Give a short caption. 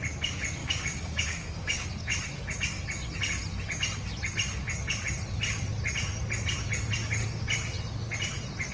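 Chinese bamboo partridge giving an unusual call.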